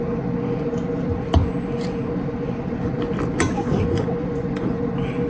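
Knife and fork cutting chicken breast on a china plate: soft squishing, with scattered clicks of metal on the plate and two louder ones about one and three seconds in, over a steady background hum.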